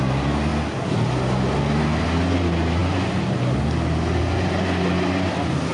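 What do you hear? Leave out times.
Toyota Land Cruiser's engine revving up and down under load as the 4x4 climbs a rough off-road slope.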